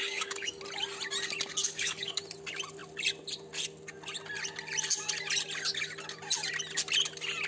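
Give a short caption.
A flock of budgerigars chirping and chattering in quick bursts of short high calls, over a steady low hum.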